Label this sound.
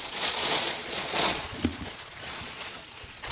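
paper wrapping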